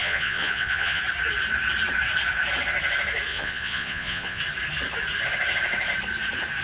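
Night chorus of frogs and insects: a steady, fast high trilling throughout, with lower rattling frog calls about a second long repeating every couple of seconds.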